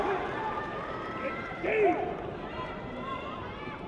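Shouted voices echoing in an arena over a background of crowd voices, with one loud shout about two seconds in.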